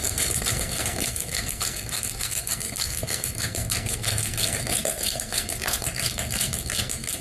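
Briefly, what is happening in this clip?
Cracked black pepper being dispensed from its glass container over a bowl of raw chicken, making quick, dense clicking and rattling that keeps up throughout.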